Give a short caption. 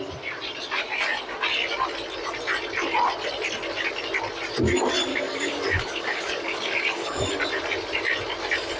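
Metal ladle and fine mesh strainer clinking and tapping against a stainless-steel soup pot while foam is skimmed off simmering sour soup, a few light clinks scattered over a low steady background.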